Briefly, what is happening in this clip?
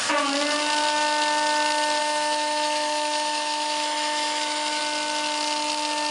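Makino PS95 CNC mill face-milling 6061 aluminum with a 2.5-inch indexable face mill at 3000 RPM, half an inch deep, with the spindle at 100% load.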